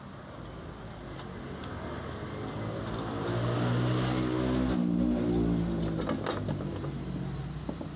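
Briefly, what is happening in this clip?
A motor vehicle passes by.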